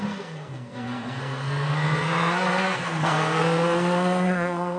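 Renault Clio rally car accelerating hard past on full throttle. The engine note climbs, drops briefly about three seconds in at an upshift, then climbs again, and is loudest in the second half as the car goes by.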